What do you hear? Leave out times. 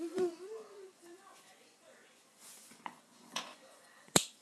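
Wax crayons being set down one at a time on paper over a wooden floor: a handful of sharp clicks and taps.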